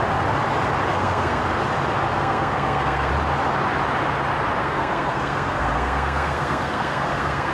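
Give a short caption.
Distant jet aircraft noise: a steady rushing sound that slowly fades.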